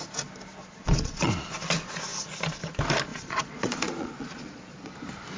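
Scattered knocks and clicks from the camera being handled and moved about indoors, the loudest about half a second in, over a faint steady hum.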